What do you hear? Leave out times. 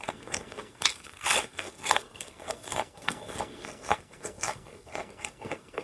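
Close-miked chewing and biting of fast food: a dense run of small wet chews and crisp crunches.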